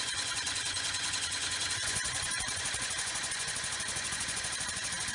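Homemade oval compressed-air engine running steadily at speed: a loud, fast, even train of hissing air pulses.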